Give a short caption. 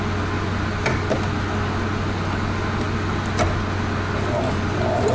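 Brother LX3850 electric sewing machine stitching in two runs.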